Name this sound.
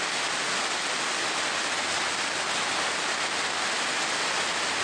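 rain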